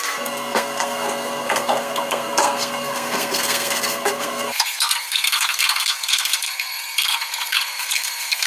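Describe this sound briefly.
Light clicks and knocks of metal parts being handled over a faint steady hum.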